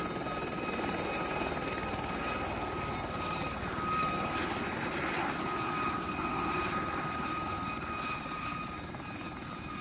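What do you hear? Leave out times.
Aérospatiale Gazelle helicopter hover-taxiing: the rush of its main rotor under several steady high whines from its Turbomeca Astazou turboshaft and Fenestron shrouded tail rotor. The sound slowly fades as the helicopter moves away.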